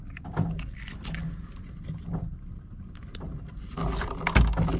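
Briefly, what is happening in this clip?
Handline being hauled in by hand over the side of a small wooden boat.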